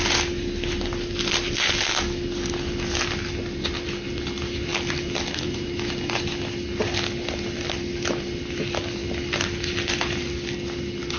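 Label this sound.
vinyl inflatables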